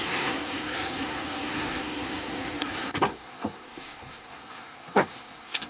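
Steady restaurant room tone with a low hum, which cuts off about two and a half seconds in to the quieter hush of a car interior. Over that hush come a few scattered soft clicks and knocks.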